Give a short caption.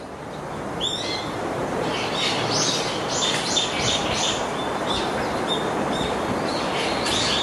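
Small songbirds chirping and calling over and over, many quick whistled notes, over a steady rush of water.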